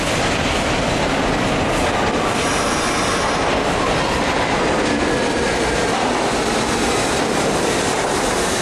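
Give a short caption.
Budd-built stainless-steel R-32 New York City subway train pulling into the station and slowing, a steady rumble of wheels on rails with clickety-clack.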